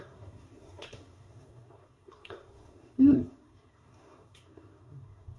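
A person tasting beer: wet lip smacks and tongue clicks, with one short vocal sound a little over three seconds in.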